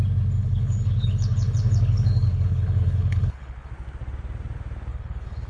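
Motorboat engine running steadily with a low drone, which cuts off abruptly about three and a half seconds in, leaving a much quieter outdoor background.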